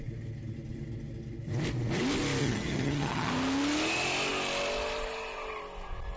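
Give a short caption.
1984 Ford Bronco II's 2.8-litre V6 running steadily.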